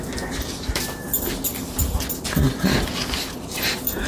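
A few brief, faint voice-like sounds, about two and a half to three seconds in, over quiet room noise.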